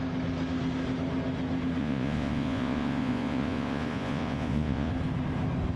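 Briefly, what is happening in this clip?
Heavy machinery engines running steadily.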